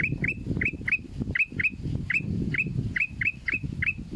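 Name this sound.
bulbul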